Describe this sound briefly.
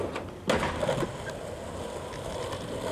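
Skateboard dropping off a metal canopy roof.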